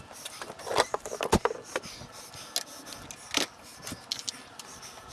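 Work-site handling noise: scattered knocks and clicks of wood and tools with some scraping. The sharpest knock comes about a second in.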